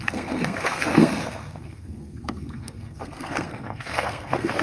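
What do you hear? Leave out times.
A hooked striped bass splashing and thrashing at the water's surface in several irregular bursts.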